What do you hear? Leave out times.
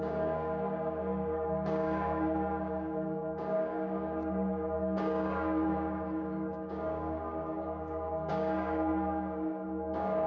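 The Salvatorglocke, Salzburg Cathedral's great bell tuned to E-flat, swinging in full peal.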